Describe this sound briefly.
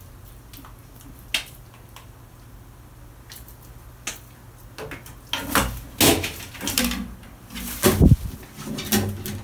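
Crow's beak pecking and tugging at a piece of deep-fried tofu held in a metal clamp: scattered sharp clicks and knocks.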